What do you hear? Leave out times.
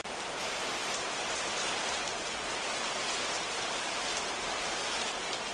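Steady rain falling, an even hiss that keeps on without a break.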